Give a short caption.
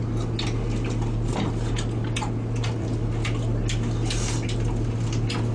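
Small, irregular clicks of metal chopsticks and spoons against bowls and plates during a meal, over a steady low hum.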